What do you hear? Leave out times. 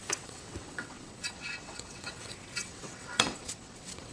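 Scattered light clicks and taps of metal on metal as etched brass parts and a metal weight are set down on an aluminium baseplate.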